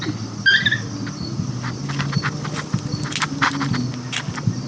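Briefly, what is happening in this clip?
Crickets chirping steadily at night, with several short bursts of leaves and branches rustling and a few sharp clicks as someone pushes through bushes.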